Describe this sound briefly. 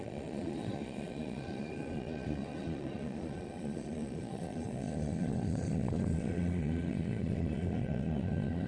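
Freight train rolling past close by.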